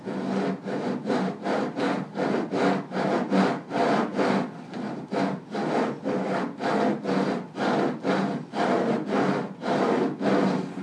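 A bundle of 480 bound pens rubbing back and forth across paper in steady, even strokes, about two and a half a second.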